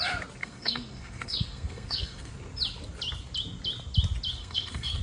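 A bird calling a series of short, clear, downward-sliding chirps, spaced out at first and then quickening to about four a second around three seconds in. A low thump sounds about four seconds in.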